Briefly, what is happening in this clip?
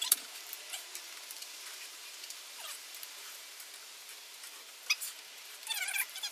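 Plastic dashboard trim and wiring connectors on a Mazda MX-5 Miata being worked loose by hand: scattered clicks and knocks.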